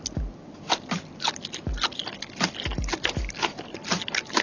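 Close-miked chewing and crunching of bitter melon coated in chili sambal. Sharp, irregular crunchy clicks come two or three times a second, with a fresh bite near the end.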